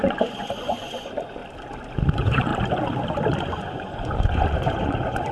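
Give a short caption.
Scuba diver breathing through an open-circuit regulator, heard underwater through the camera housing.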